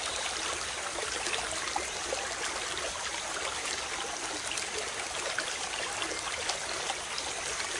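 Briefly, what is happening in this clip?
Mountain river flowing: a steady rush of water, full of small splashes and trickles.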